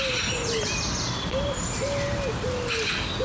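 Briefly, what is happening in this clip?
Garden birdsong.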